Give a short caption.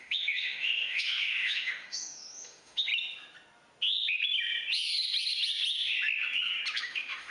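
Red-whiskered bulbul singing: quick, loud runs of chirping and warbling phrases one after another, broken by a few short pauses.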